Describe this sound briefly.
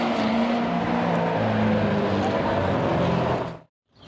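Supercar engines running as the cars move slowly along a city street, in separate clips that each stop suddenly with a brief silence before the next.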